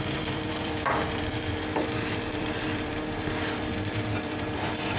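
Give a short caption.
Hands stirring and pressing tapioca starch and grated coalho cheese in a non-stick frying pan, with a few sharp knocks against the pan.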